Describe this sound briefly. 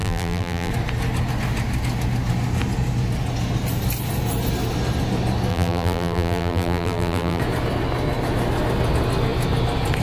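Ford Mustang 5.0's V8 engine idling steadily.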